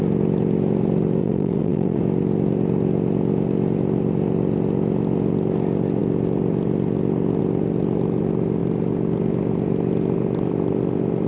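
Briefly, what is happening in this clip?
1999 BMW R1100RT's boxer-twin engine running steadily at a constant highway speed of about 65 mph, with wind rush over the bike.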